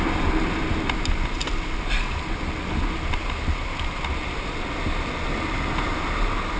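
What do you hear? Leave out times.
Wind rushing over a helmet camera's microphone while a bicycle rolls along a paved path.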